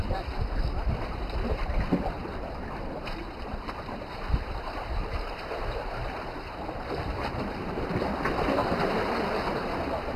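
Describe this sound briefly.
Wind blowing across the microphone with a low rumble, over the wash of small sea waves against a rocky shore.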